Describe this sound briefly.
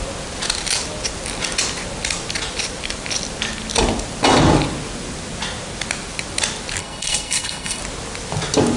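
Knife cutting raw jackfruit into chunks on a steel plate: irregular soft slicing sounds and light clicks of the blade against the plate.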